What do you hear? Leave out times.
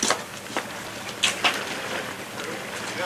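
Steady background noise broken by about six sharp knocks or clicks at irregular intervals.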